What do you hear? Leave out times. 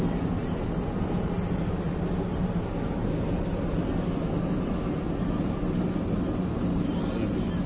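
Steady low drone of a car driving, heard from inside the cabin: engine hum and road noise.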